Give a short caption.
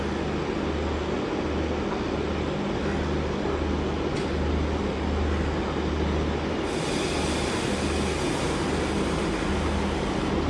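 WDM-3A diesel-electric locomotive's engine running with a pulsing low drone as it hauls the train slowly into the station.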